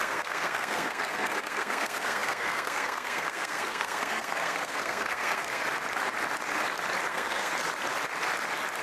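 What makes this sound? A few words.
applause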